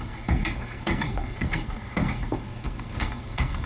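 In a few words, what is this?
knife sharpener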